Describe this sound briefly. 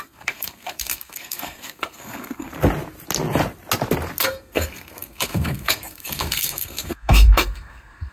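Firewood being split and handled.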